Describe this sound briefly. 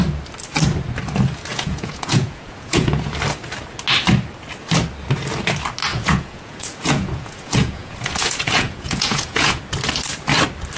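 Slime being kneaded and folded by hand, with sticky crackling and a run of sharp pops and clicks as air pockets burst.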